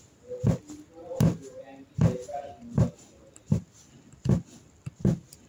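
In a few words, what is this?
embroidery needle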